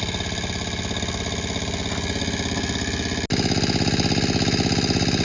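A small engine running steadily at constant speed, with an even pulsing beat. About three and a half seconds in, the sound cuts out for an instant and comes back louder.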